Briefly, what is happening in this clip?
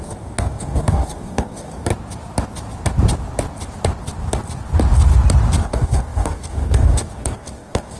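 A soccer ball being juggled.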